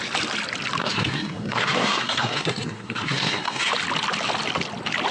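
A hooked redfish thrashing and splashing at the surface of shallow water beside a kayak hull while it is drawn in by hand on the line, in a run of irregular splashes.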